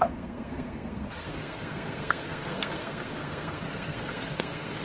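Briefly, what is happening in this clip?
Bacon frying in a pan over a campfire.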